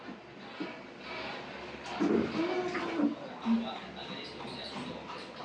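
A baby making a few short vocal sounds during a bath, a little after one and a half seconds in, over a low, even hiss.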